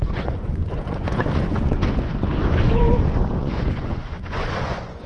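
Wind buffeting a GoPro action camera's microphone as a skier runs fast through deep powder, with the rough hiss of skis and spraying snow. The rumble eases near the end.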